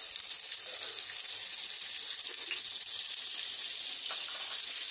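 Butter sizzling as it melts in hot oil in a frying pan: a steady, even hiss.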